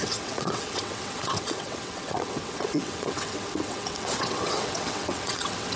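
Close-miked chewing of a chocolate bar: irregular mouth clicks, a couple every second.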